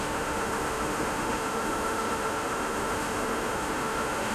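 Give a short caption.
A steady mechanical hum with a car passing on the street.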